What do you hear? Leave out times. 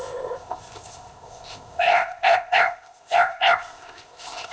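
A stiff broom sweeping straw litter across a coop floor and into a plastic dustpan, in scratchy strokes. Loud clusters of short, rapid animal calls, three to six in quick succession, break in again and again.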